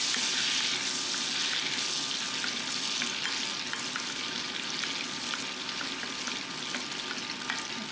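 Butter melting and sizzling in a hot stainless steel saucepan, stirred with a wooden spoon: a steady frying hiss with many fine crackles.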